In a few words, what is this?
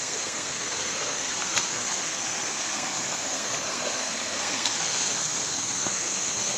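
insects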